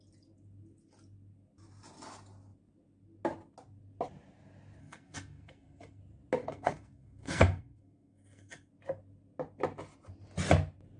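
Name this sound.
potato cutter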